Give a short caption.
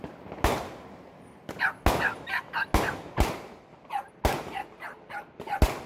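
Firecrackers going off.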